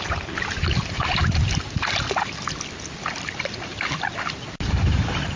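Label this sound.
water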